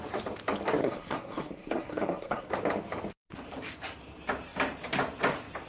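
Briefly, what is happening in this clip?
Scattered small clicks and taps of fingers working a screw and handling the plastic front panel of a split air conditioner's indoor unit, over a faint steady high-pitched hiss.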